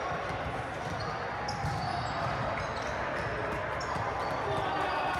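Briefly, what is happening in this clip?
Indoor volleyball gym ambience: a continuous mix of many players' voices calling across several courts, echoing in the large hall. Sharp smacks of volleyballs being hit stand out a few times.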